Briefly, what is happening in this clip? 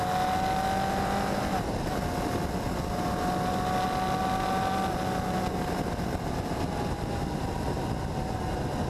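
Motorcycle engine running on the road.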